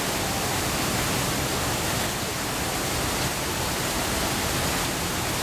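Small waterfall splashing down rocks into a pond: a steady, even rush of water.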